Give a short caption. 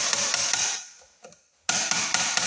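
A screwdriver tightening a wire connection in a metal breaker panel.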